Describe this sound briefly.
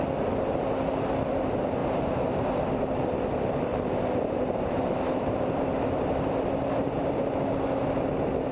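Twin electric motors and propellers of a Multiplex TwinStar II RC plane in flight, heard from its onboard camera: a steady propeller hum over rushing wind.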